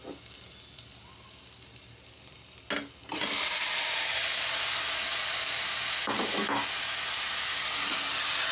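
Marinated beef tipped into hot oil in a steel pressure cooker, starting to sizzle suddenly about three and a half seconds in and sizzling steadily after that. Two sharp knocks come in the second half.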